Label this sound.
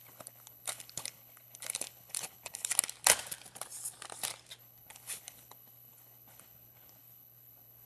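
plastic wrapper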